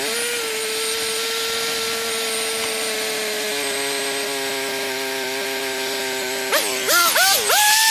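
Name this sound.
power tool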